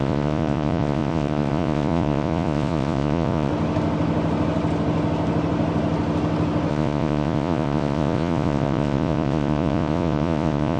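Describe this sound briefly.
A steady machine hum with a constant low drone.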